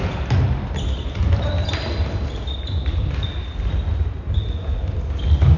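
Floorball play on a wooden sports-hall floor: rubber-soled shoes squeaking in short, high squeaks again and again, with sharp clacks of sticks and the plastic ball, echoing in the large hall.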